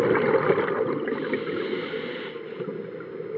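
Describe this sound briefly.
Scuba diver breathing through a regulator underwater.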